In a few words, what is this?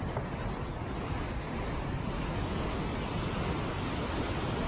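ocean waves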